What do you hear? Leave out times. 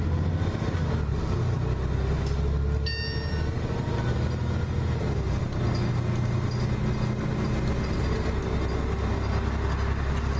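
Ride inside a Scania OmniCity articulated bus on the move: steady low engine and drivetrain drone over road noise, with a whine that rises and falls in pitch.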